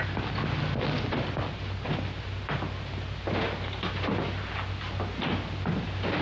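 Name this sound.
dishes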